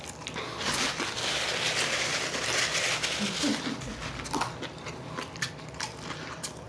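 Close-miked chewing of a mouthful of chicken wing, with small crunches and clicks. A stretch of paper napkin rustling comes in the middle.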